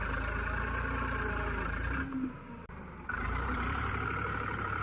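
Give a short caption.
Powertrac tractor's diesel engine running under load as it pulls a loaded trolley of earth through soft soil. The level jumps abruptly several times.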